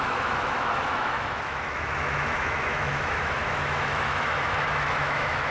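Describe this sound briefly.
New Holland CR10.90 combine harvester running under load while cutting and threshing wheat: a steady, loud machine drone.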